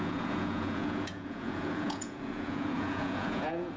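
A steady low mechanical hum runs throughout, with three light, sharp clicks of kitchen utensils, one about a second in and two close together about two seconds in.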